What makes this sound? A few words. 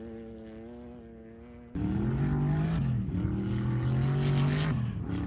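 race car engine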